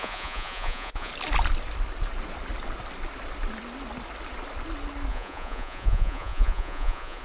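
A shallow stream running and trickling over stones, a steady wash of water noise. Bursts of low rumble come and go over it, loudest about five and a half seconds in.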